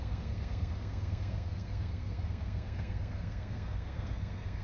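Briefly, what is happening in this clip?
Heavy truck's diesel engine running as the truck drives slowly past, a steady low rumble.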